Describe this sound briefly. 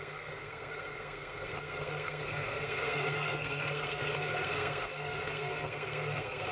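Electric train running along the track: a steady mechanical whirr and hiss of the moving train.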